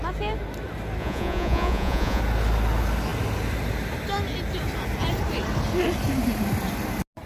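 A motor vehicle passing: a low engine rumble that builds to its loudest about one and a half to two and a half seconds in, then fades.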